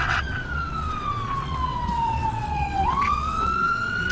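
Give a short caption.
Emergency vehicle siren on a slow wail.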